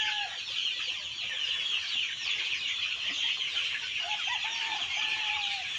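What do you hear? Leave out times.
A large flock of chickens clucking and calling, over a dense, constant high-pitched chirping.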